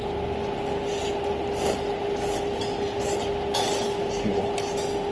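A fan running: a steady hum with one constant mid-pitched tone, and a few faint clicks over it.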